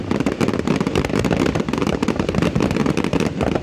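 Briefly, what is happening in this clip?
Fireworks display: a dense, unbroken barrage of aerial shell bursts, rapid overlapping bangs and crackle with no pause between them.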